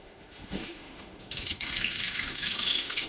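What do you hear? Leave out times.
A wide metal wallpaper scraper scraping along a plaster wall, stripping off wallpaper.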